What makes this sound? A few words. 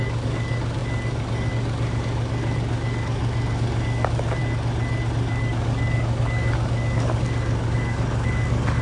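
truck engine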